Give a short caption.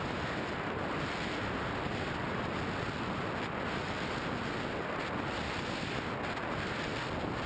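Heavy wind rush over the GoPro's microphone on a flying FPV wing.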